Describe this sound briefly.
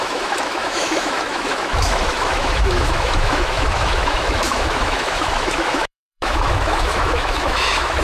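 Shallow rocky stream flowing and trickling steadily.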